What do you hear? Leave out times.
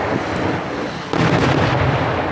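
Daytime aerial fireworks bursting.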